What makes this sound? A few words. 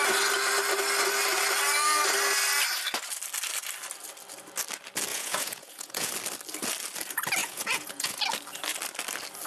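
food handling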